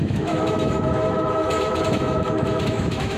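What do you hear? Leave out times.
Tourist train rumbling and clattering along the track, heard from aboard a moving car.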